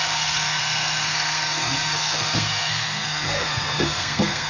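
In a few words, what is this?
water pump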